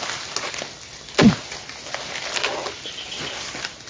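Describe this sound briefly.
An oil palm harvesting chisel on a long pole (dodos) jabbed up into the frond bases of an oil palm.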